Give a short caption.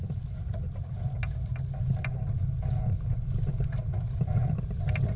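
Water rushing and splashing against a Prindle 16 catamaran's hulls under sail, over a steady low rumble.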